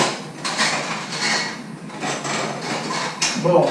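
Dishes and kitchen utensils clattering irregularly as they are moved about in a dish drainer at a stainless-steel sink.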